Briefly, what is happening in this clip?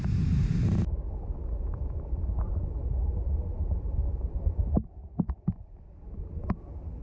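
Steady rushing of a rocky rainforest stream and waterfall.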